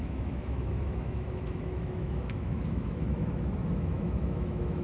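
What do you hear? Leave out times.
Cabin noise inside an Airbus A319 taxiing on the ground: a steady low rumble of the engines at taxi power with a constant droning hum.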